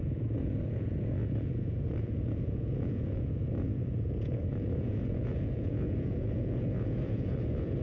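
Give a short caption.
Several motocross bike engines, among them a 2020 KTM 250 four-stroke, running and revving together on a start line.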